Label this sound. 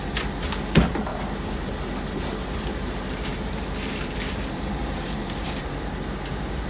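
room noise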